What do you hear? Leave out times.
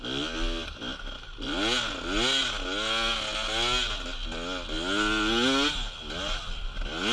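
Dirt bike engine revving up and down again and again as it rides through sand whoops, heard close up from a helmet-mounted camera.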